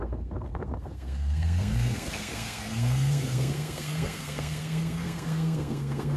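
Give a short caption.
Jeep Wrangler TJ engine revving hard, its pitch rising and falling, under a loud rushing spray of mud and water as the tires spin through a mud pit.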